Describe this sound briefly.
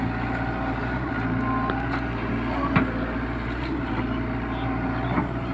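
SDLG crawler excavator's diesel engine running steadily while the machine digs in wet mud, with scattered sharp knocks from the bucket and arm.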